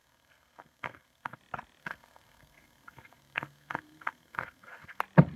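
A large deck of tarot cards being shuffled by hand: irregular soft card slaps and flicks, with one louder knock about five seconds in.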